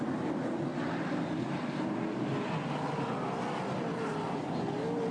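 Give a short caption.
Several sprint cars' V8 engines running on a dirt oval, their pitch wavering up and down as the cars circle the track.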